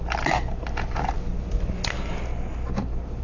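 Light handling noises with a few sharp clicks, the loudest at the very start: a metal hobby tool set down on a cutting mat, then the cap pulled off a felt-tip marker.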